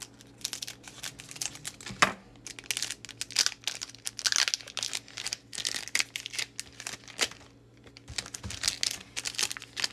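Foil wrapper of a Japanese Pokémon booster pack crinkling and crackling in the hands as it is torn open, in irregular bursts that are busiest through the middle and last few seconds.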